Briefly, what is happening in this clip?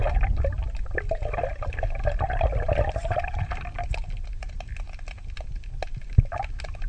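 Underwater sound of a scuba diver's exhaled breath bubbling out of the regulator.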